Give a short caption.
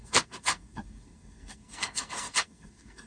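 Hands handling and folding knit fabric to pin a hem: faint rubbing and rustling of cloth, broken by several small sharp clicks and taps.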